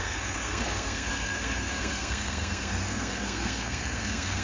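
Steady, even hiss with a low hum beneath it, unchanging throughout.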